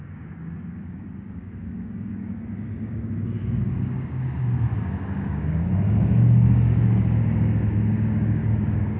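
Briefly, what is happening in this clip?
Road traffic passing: car engines and tyre noise.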